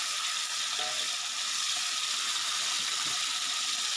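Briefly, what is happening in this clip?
Turmeric-coated fish slices deep-frying in hot oil in a wok: a steady sizzle.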